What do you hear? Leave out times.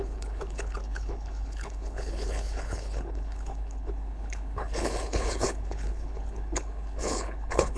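Close-up eating of a braised sheep's head.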